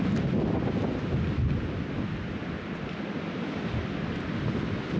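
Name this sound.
wind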